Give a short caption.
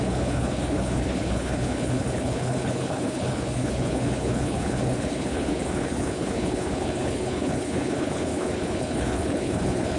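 Wood-Mizer portable band sawmill running steadily, its engine and band saw head going without a break.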